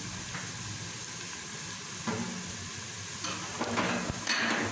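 Chopped onions sizzling steadily in hot oil, with a wooden spatula scraping across the bottom of a coated pot a few times as they are stirred. The loudest scrape comes near the end.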